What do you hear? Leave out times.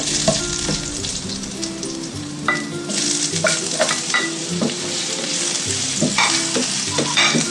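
Garlic, ginger and red onion sautéing, sizzling in hot oil in a nonstick frying pan and stirred with a wooden spatula, with scattered clicks and knocks of the spatula on the pan.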